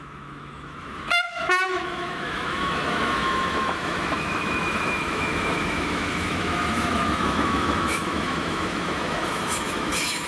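Red regional electric multiple unit gives two short horn blasts about one and a half seconds in, then runs past with steady rolling wheel noise and a whine that falls in pitch. A few sharp clacks from the wheels come near the end.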